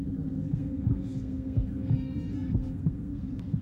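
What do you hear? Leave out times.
Intro of a rap track.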